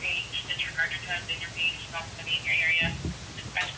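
Voice traffic over a handheld two-way radio: thin, tinny speech heard through the radio's small speaker, in short back-and-forth stretches.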